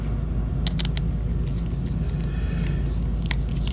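A Swiss Army knife's Phillips driver turning screws into a plastic knife sheath, giving a few light clicks of metal on screw and plastic, mostly about a second in and again near the end, over a steady low hum.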